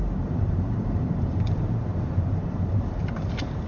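Steady low rumble of a car's cabin while driving, engine and road noise heard from inside, with a few light clicks near the middle and end.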